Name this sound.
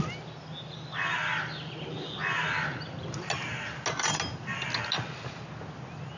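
crow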